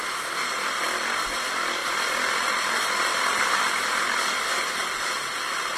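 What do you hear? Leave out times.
Dirt bike engine running at speed, heard from a camera mounted on the bike, under a steady noisy rush.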